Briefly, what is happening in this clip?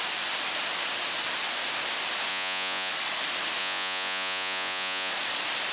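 Steady rushing of a mountain river.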